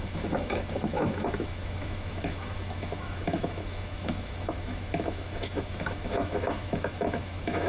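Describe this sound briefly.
Scattered light clicks and taps of a soldering iron and a pointed tool on a circuit board pad coated in flux.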